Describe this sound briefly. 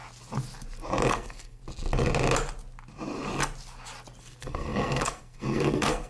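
A knife shaving and chopping a bar of dark chocolate on a cutting board: a long run of uneven scraping, crunching strokes as curls break off the bar.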